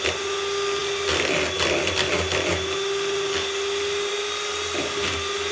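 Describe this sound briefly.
Handheld electric mixer whipping egg whites in a plastic bowl: a steady motor whine with irregular rattling from the beaters in the bowl.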